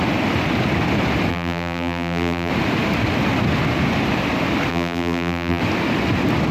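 Steady rush of white water pouring over a low river dam, an even, unbroken noise with no single splashes standing out.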